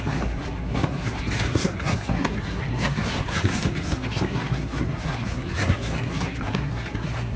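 Bedding rustling with soft, irregular scratches and scrapes as a French bulldog puppy scrambles across a duvet, over a steady low hum.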